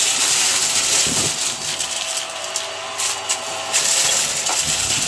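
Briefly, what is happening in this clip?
Hart upright vacuum cleaner running steadily with a constant whine as it sucks up confetti, sequins and deflated balloons, the debris crackling and rattling through it. A few dull thumps come through over the steady running.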